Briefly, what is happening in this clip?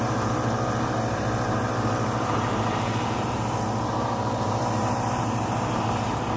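Single-cylinder two-stroke engine of a 1967 Ski-Doo Olympique snowmobile running at a steady cruising speed under way, with an even buzz.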